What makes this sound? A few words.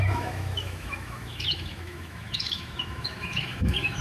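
budgerigar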